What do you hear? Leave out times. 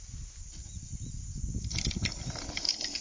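Wind buffeting the microphone.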